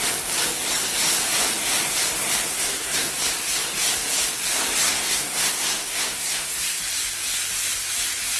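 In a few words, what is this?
frying food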